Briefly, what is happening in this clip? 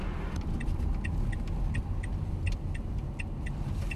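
Van engine and road noise heard from inside the cab while driving: a steady low rumble.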